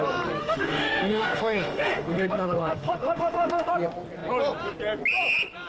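Spectators chatting, several voices talking over each other. A short, shrill whistle blast from the umpire, about half a second long, comes near the end.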